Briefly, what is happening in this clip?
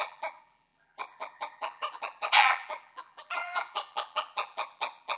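Chickens clucking.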